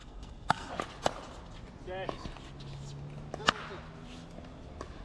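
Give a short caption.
Pickleball rally: repeated sharp pops of paddles striking the hollow plastic ball, some loud and close, others fainter, with voices in the background.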